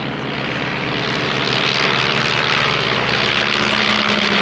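Propeller engines of three de Havilland Tiger Moth biplanes (four-cylinder Gipsy Major) droning steadily overhead, growing louder as the formation approaches.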